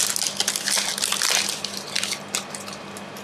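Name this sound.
card pack wrapper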